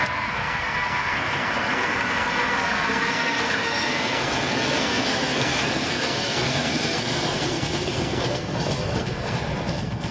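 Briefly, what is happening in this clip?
Electric-locomotive-hauled passenger train passing close by: a steady rumble of the coaches' wheels on the rails with rail-joint clatter, easing off as the last coaches go by.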